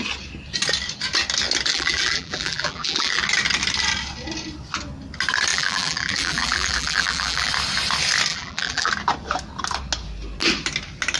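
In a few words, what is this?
spray paint can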